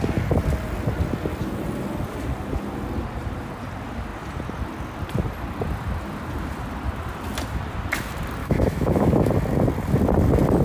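Wind buffeting a moving microphone over the low rumble of bicycle tyres rolling on asphalt. The wind noise grows much louder about eight and a half seconds in.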